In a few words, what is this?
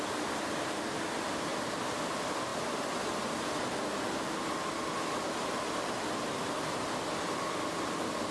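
power station machinery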